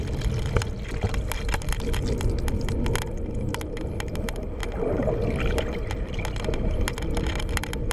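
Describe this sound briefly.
Water rushing and gurgling around an underwater camera as the swimmer is towed behind a boat, louder in surges, with a faint steady hum underneath and scattered crackling clicks.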